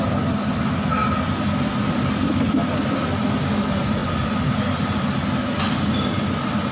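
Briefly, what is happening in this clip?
Steady mechanical drone of background machinery, with scattered light clicks and a crinkle of clear plastic wrapping as a new axle oil seal is unwrapped and handled.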